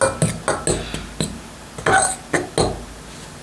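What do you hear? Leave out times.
A metal spoon stirring dry flour, salt and sugar in a glass mixing bowl, with about a dozen irregular light clinks where it strikes the glass.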